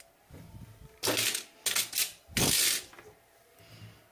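Clicks and knocks of small hard parts being handled while a Bosch GSR 120-LI cordless drill's gearbox is reassembled and its ball bearings fitted: soft knocks at first, then four sharp clicks in the middle, and a soft knock near the end.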